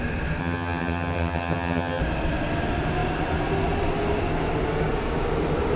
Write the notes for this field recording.
in the Platform, Sony PCM D50 + Soundman OKM II